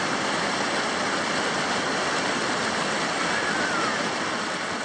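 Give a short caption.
Steady rush of whitewater rapids on a rocky mountain river.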